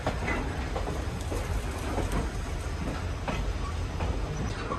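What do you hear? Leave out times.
Excursion train's passenger car rolling along the track, heard from aboard.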